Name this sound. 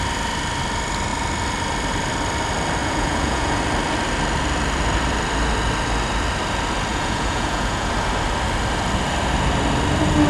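traffic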